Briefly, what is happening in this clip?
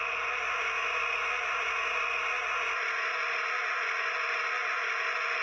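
Sound system of a Lionel LionChief Plus E33 O gauge electric locomotive playing its RailSounds electric-engine sound, a steady unbroken hum and whir that holds the same level throughout.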